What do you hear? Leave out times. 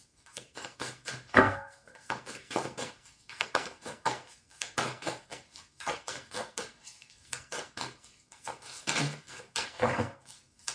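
A deck of tarot cards being shuffled by hand over and over, the cards slapping and sliding against each other in a steady run of short clicks.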